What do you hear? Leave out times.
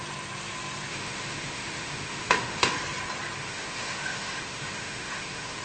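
Chopped onions sizzling in melted ghee in a stainless steel pot, with a steady hiss as they soften. A spoon stirring them clinks and scrapes against the pot at irregular moments.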